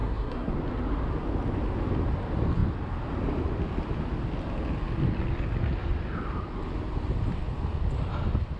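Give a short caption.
Wind buffeting the microphone of a camera on a moving bicycle, with city car traffic alongside.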